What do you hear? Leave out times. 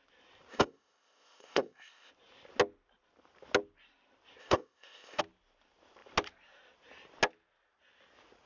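Hatchet chopping into a fallen spruce log.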